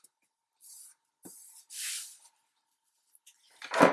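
Scrapbook paper and cardstock being handled and slid across a table: a few short, dry rustles and scrapes about one, one and a half and two seconds in, then a louder scrape near the end as the page is turned.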